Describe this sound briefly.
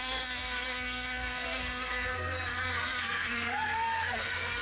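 Several radio-controlled racing catamarans' 26 cc two-stroke petrol engines running flat out, a dense high-pitched buzz whose pitch wavers and bends as the boats race around the course.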